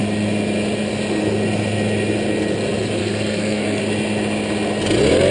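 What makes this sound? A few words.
leaf blower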